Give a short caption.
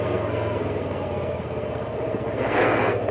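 Yamaha R3's parallel-twin engine running steadily at low speed, its pitch drifting gently up and down.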